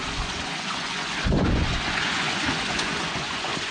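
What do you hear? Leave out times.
Mountain stream running over rocks, a steady rush of water.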